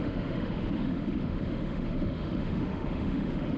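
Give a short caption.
Steady rushing wind on a bicycle-mounted camera's microphone, mixed with tyre and road noise, as the bike rides along the road shoulder.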